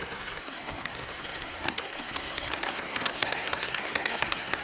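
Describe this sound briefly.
HO-scale model train running over a truss bridge on Kato Unitrack: a dense, rapid clicking and rattling of the wheels on the track.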